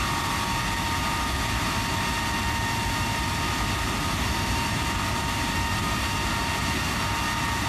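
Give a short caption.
Rolls-Royce Trent 895 turbofan on a Boeing 777 running steadily on the ground during an engine run. The engine noise stays even, with several high whining tones held at a constant pitch.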